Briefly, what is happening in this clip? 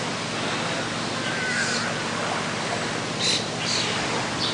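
Birds chirping and calling in short, scattered high notes over a steady low rush with a faint hum beneath.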